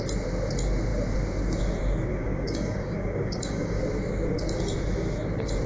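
Computer mouse clicking, short faint clicks about once a second, some in quick pairs, over a steady low hum of microphone and room noise.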